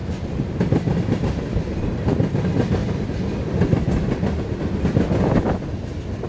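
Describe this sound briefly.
Freight cars of a passing train rolling by at close range: steel wheels on the rails making a loud, steady rumble.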